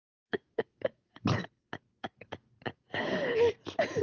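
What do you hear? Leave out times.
Hard laughter: a quick run of pitched ha-ha-ha pulses that breaks up into short breathy gasps.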